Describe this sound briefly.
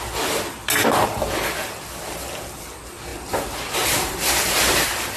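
Metal spatula stirring and scraping fried rice vermicelli in a stainless steel frying pan.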